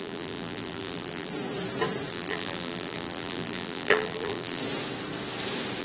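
Paint roller rolling paint onto a wall: a steady rasping rub, with a few light knocks, the sharpest about three and a half seconds in.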